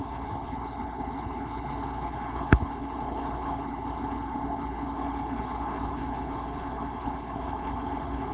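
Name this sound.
hum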